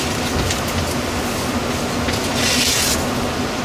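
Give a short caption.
Interior of a Setra coach driving at highway speed.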